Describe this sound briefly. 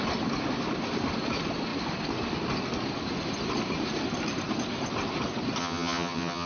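Narrow-gauge steam locomotive working past with its train, a steady hiss of steam and exhaust swelling as it nears.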